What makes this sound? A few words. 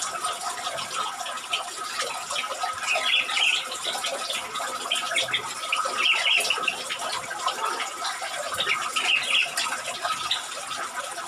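bulbul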